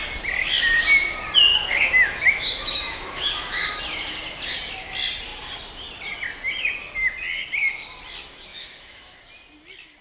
local and exotic birds vocalisations, just behind the zoological gardens fence
14 May 2011, 11:45